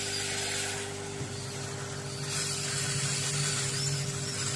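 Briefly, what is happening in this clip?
Handheld heat gun running steadily: a constant motor hum and whine under a rush of blown air.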